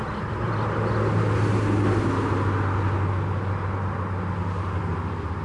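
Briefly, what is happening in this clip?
Highway traffic.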